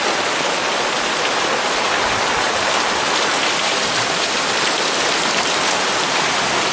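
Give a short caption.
Heavy tropical downpour falling steadily on flooded streets: a loud, even hiss of rain with no let-up.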